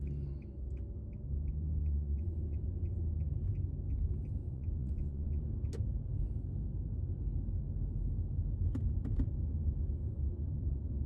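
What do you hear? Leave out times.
A car driving, heard from inside.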